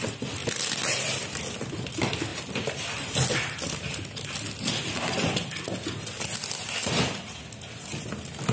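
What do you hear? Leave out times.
Cardboard parcel and brown packing tape being cut with a blade and torn open by hand: irregular crackling, tearing and scraping, in uneven bursts.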